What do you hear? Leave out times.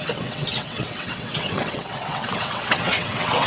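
A vending machine's banknote acceptor whirring and clicking as its rollers draw a yen note in and push it back out: the machine is rejecting the note.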